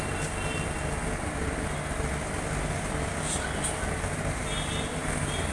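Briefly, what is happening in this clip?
Room tone.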